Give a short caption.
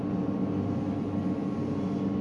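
Steady drone of factory machinery.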